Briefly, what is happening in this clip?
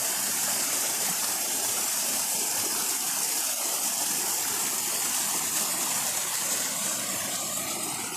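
Stream water rushing and splashing over boulders in small whitewater cascades, a steady, even rush.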